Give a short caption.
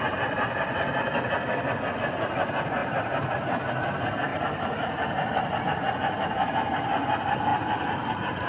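O scale model freight train running past on the track, a steady rolling noise of its wheels and running gear that slowly fades.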